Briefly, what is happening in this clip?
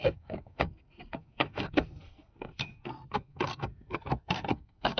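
A string of plastic clicks and knocks as a lower dash panel is snapped back into place.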